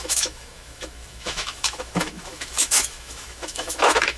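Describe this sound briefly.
Soft rustling and a few small clicks and knocks as a uniformed police officer takes off his duty gear and sets the pieces down on a desk in a small room.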